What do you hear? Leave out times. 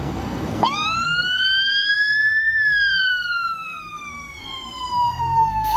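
Fire engine turning out.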